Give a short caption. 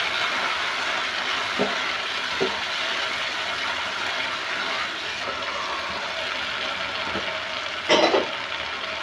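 Beef stew with tomato, onion and green pepper sizzling steadily in a nonstick pot.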